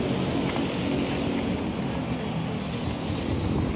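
Steady street traffic noise along a city road, an even rush without distinct events.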